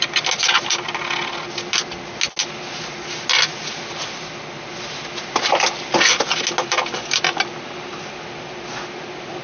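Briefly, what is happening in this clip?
Light clicks and clinks of a steel engineer's square and small walnut blocks being picked up, set down and butted together on a workbench, in irregular clusters, with short scratches of a pencil marking layout lines. A faint steady hum runs underneath.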